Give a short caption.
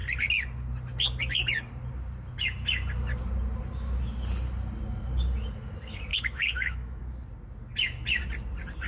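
Caged red-whiskered bulbul singing: short, clear warbled phrases repeated in bursts of two or three.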